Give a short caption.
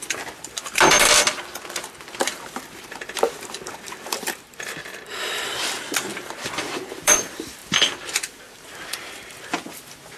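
A handbag being handled and rummaged through on a counter: scattered small clicks, clinks and rustles.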